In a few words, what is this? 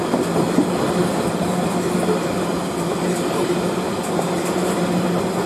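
freight train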